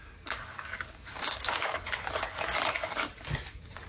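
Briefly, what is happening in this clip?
Clear plastic bag crinkling in irregular crackles as it is handled, folded and filled with small tools.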